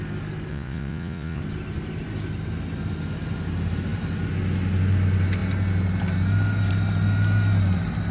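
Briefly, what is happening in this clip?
A 2008 Ford F150's 4.6-litre V8 running while the pickup is driven, its engine note swelling and easing off.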